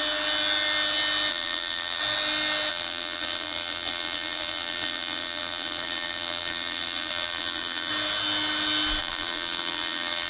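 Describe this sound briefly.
Homemade CNC router cutting plywood: its hand-power-tool spindle runs with a steady whine while the bit routes the wood.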